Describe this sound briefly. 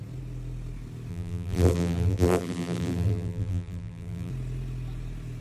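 Kawasaki H2's supercharged inline-four engine idling and revved in sharp throttle blips through loosely held slip-on aftermarket mufflers, here an Akrapovic can among them, each blip jumping up in pitch and falling straight back.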